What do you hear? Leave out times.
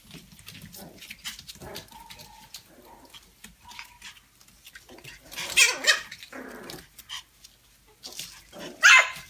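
Small dogs barking in sharp, high barks.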